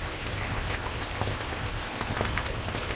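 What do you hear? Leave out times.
Steady rain falling, a dense even patter with many individual drops ticking through it, over a steady low rumble.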